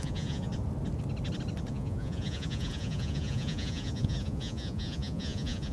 Kamay Botany Bay National Park, Kurnell, NSW, Australia - light rain in the afternoon
recorded in kamay botany bay national park on the 1st day of winter. not far from where captain cook landed in 1770, where the gweagal people used to live.
olympus ls-5.
Kurnell NSW, Australia